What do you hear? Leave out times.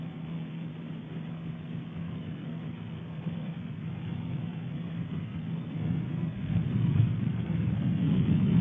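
Deep rumble of Popocatépetl volcano erupting.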